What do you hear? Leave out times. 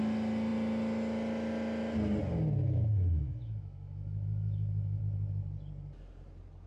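1996 Jaguar XK8's 4.0-litre V8 through an Adamesh Stage 1 exhaust, heard at the tailpipe during a stationary noise test.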